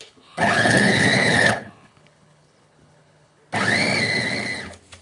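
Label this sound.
food chopper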